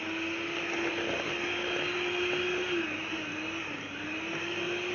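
Electric hand mixer running steadily, its beaters creaming butter and icing sugar in a bowl. The motor's pitch dips about three seconds in and then climbs back.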